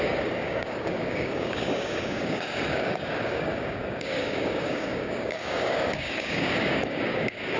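Ice hockey play on the rink: skates scraping and carving across the ice in a steady rasp, with several sharp clacks of sticks and puck scattered throughout.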